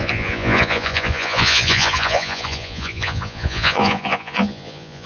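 Water sloshing and splashing as a plastic bucket of horseshoe crabs is tipped out into shallow water. About four seconds in come two sharp knocks, half a second apart.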